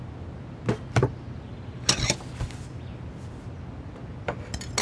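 Dishes being set down on a dining table: a handful of short clinks and knocks, with a small cluster near the end.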